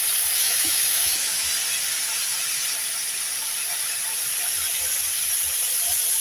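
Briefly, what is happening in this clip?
Potatoes and tomato masala sizzling in oil in a wok, fried until the oil has separated from the spices.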